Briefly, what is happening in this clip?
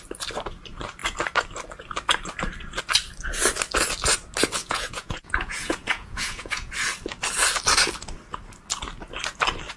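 A person chewing a mouthful of rice and tofu in sauce, with many quick, irregular mouth clicks and smacks in bursts.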